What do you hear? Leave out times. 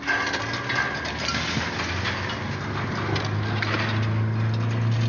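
Demolition of a concrete silo.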